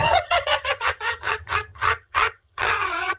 Sound effects > Human sounds and actions
Evil clown laugh
clown, laugh, joker, evil